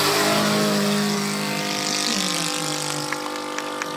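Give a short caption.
Saito FG-84R3 three-cylinder four-stroke radial petrol engine of a 1/3-scale Piper J-3 Cub model, running at high power as the plane passes low and climbs away.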